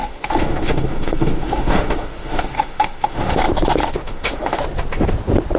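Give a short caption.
Steel mower frame rails and a plate being moved about on a steel work table: repeated clanks, clinks and scrapes of metal on metal, with a hum underneath that comes and goes.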